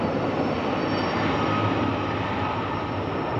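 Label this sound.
helicopter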